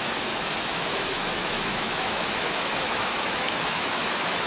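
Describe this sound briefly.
Steady hiss of heavy rain.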